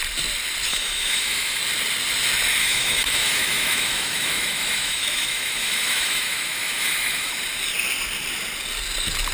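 Whitewater of a broken wave hissing and rushing around a kayak as it is carried in on the surf, with a single sharp knock about two and a half seconds in. Near the end the splashing grows rougher and more uneven as the kayak tips over in the broken water.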